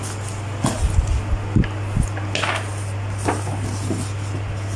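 Packaging and paper of a cross-stitch kit being handled as it is unpacked: scattered soft taps and short rustles, over a steady low hum.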